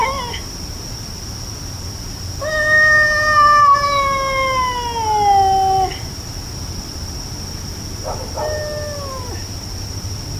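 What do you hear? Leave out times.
Domestic cat caterwauling.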